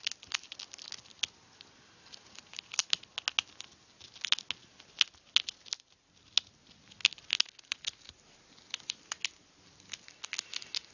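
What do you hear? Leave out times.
A hamster gnawing a monkey nut, the peanut shell cracking and crackling in quick, irregular clusters of sharp clicks.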